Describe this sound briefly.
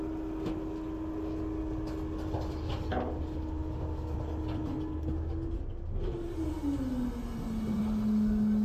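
A front-load garbage truck's engine and hydraulics run at raised revs as the packer compacts trash in the hopper, with scattered knocks and creaks from the load.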